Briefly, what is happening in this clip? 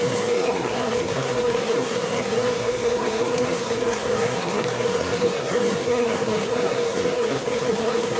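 Steady machine hum in a shop.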